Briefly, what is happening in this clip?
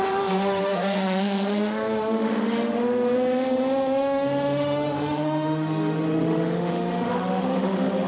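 Hyundai GT300 race cars (Genesis Coupe 3.8 naturally aspirated and Veloster N 2.0 turbo) running hard on track. The engine notes climb steadily and drop back at each upshift, several times over.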